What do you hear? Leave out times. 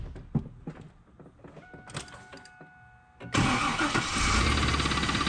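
A few clunks and clicks and a brief steady tone.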